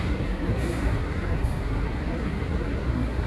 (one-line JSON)
{"title": "Fuxinggang Station, Beitou - Hot afternoon", "date": "2013-07-11 17:03:00", "description": "In the MRT exit, A group of people living in the vicinity of the old woman sitting in the exit chat, Sony PCM D50 + Soundman OKM II", "latitude": "25.14", "longitude": "121.49", "altitude": "10", "timezone": "Asia/Taipei"}